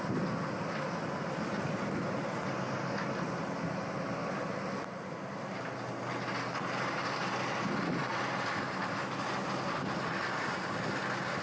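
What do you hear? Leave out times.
John Deere combine harvester running steadily as it cuts and threshes standing corn with its corn head, growing louder as it comes closer.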